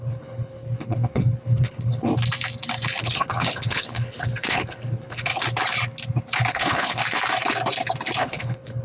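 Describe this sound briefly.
Foil wrapper of a Topps Chrome jumbo card pack being torn open and crinkled by hand.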